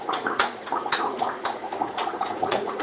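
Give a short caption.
Rice-flour curd roti deep-frying in hot oil: a steady sizzle packed with dense crackling pops, the sign that the oil is properly hot.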